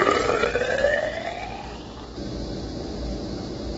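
Fizzy fermented ginger ale being poured into a tall, narrow glass hydrometer test cylinder. The filling note rises steadily in pitch over about two seconds as the cylinder fills, then the pour stops.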